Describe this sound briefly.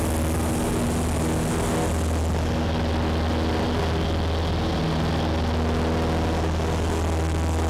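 Cessna 172's single piston engine and propeller running at full takeoff power, heard inside the cockpit, as the plane rolls, lifts off and climbs out. A steady, deep drone with no change in power.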